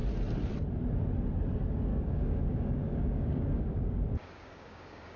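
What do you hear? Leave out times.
Car driving on a wet road, heard from inside the cabin as a loud, steady low rumble of road and tyre noise.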